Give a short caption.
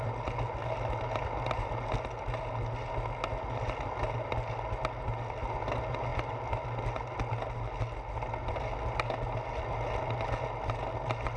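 Bicycle tyres rolling fast over a concrete sidewalk, picked up through a handlebar-mounted GoPro as a steady rumble, with many small clicks and rattles throughout.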